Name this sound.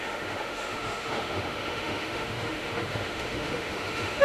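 steam locomotive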